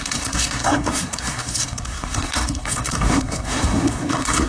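Thin origami paper rustling and crinkling as it is folded and creased by hand, in irregular small crackles.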